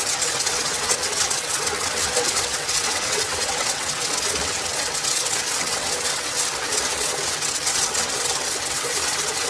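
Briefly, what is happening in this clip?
Tube ice clattering continuously as a stream of ice tubes drops from the tube ice machine's outlet onto a pile in a stainless steel hopper, over the machine's steady low running hum during the harvest.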